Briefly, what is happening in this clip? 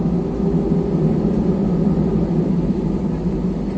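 Jet airliner engine and cabin noise heard from a window seat over the wing.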